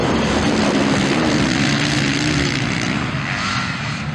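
Motocross dirt bike engines revving hard as the bikes race past close by, the pitch rising and falling with the throttle; the sound swells to its loudest in the middle and eases off near the end as they pull away.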